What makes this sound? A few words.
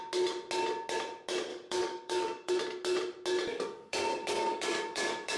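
hammer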